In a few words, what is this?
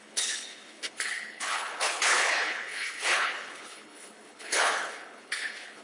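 knocks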